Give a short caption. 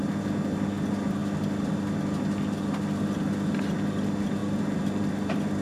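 A couple of light clicks.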